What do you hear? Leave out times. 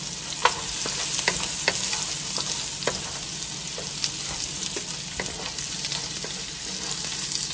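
Diced white onion frying in melted butter in a nonstick wok.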